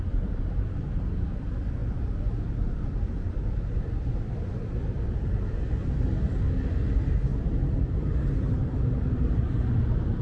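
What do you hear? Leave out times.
City street traffic.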